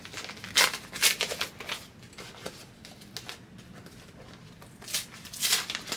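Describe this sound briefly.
Paper wrapping on a book rustling and crinkling as it is handled and torn open.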